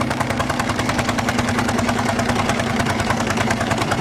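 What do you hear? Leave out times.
Lanz Bulldog's single-cylinder hot-bulb two-stroke engine working hard under load, a fast, even train of exhaust beats.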